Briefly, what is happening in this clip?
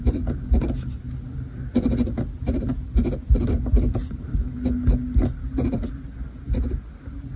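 Kakimori brass dip nib scratching across paper as words are written by hand: a run of faint, short, irregular pen strokes.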